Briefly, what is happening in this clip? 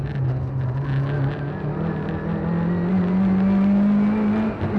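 Lada 2101 competition car's four-cylinder engine, heard from inside the cabin under hard acceleration.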